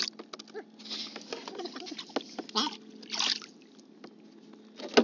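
Netted tilapia flapping on the wet floor of a small boat: scattered wet slaps and short splashes, with a sharper knock near the end.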